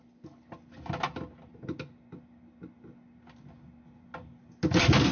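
Plastic clicks and knocks from handling the clipped-in control-panel housing and its wire connector in a refrigerator ceiling, then a loud plastic clatter lasting under a second near the end as the housing comes down.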